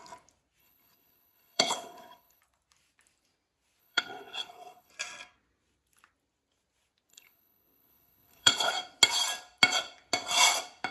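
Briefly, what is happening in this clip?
Metal spoon scraping and clinking against a nonstick frying pan and ceramic plates while penne is served out of the pan. A few separate clinks.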